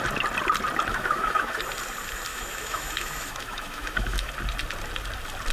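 Underwater ambience recorded through a dive camera housing: a steady hiss dotted with faint scattered clicks, joined by a low rumble of water movement from about four seconds in.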